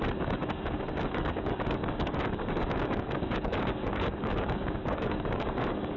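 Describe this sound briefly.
Loud wind buffeting the microphone on a fast-moving motorboat, with the boat's engine running as a faint steady hum beneath.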